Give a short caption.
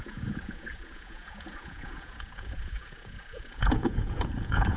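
Underwater reef ambience heard through a camera housing: a steady hiss of water with scattered small clicks and crackles.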